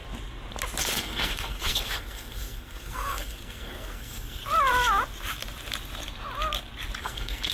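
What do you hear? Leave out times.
Newborn Rhodesian Ridgeback puppies nursing, giving a few brief high squeaks.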